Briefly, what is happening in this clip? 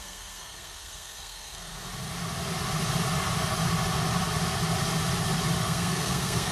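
Sound-fitted model steam locomotive starting a heavy train.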